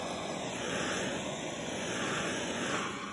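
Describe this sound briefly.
A heat tool blowing a steady, loud rushing hiss onto a solder-seal ring terminal, with a whooshing that repeatedly rises and falls. It is shrinking the connector's tubing and melting its solder ring onto the wire.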